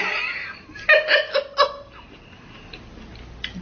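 A woman laughing: a short run of about five giggles about a second in, after a spoken word at the start, then quiet.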